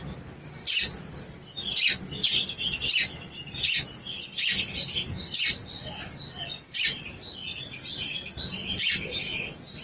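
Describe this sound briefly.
Male olive-backed sunbird calling.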